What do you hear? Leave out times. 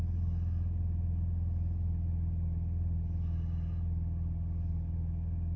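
Alfa Romeo engine cold-started.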